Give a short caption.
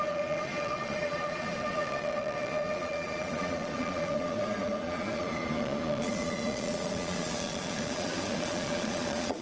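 ÖBB class 1016 Taurus electric locomotive moving off with an intercity train.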